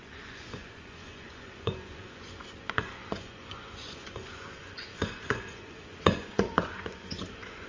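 Wooden spoon knocking against a glass mixing bowl while dry almond meal is stirred: irregular light clinks and taps, with a few coming close together about six seconds in.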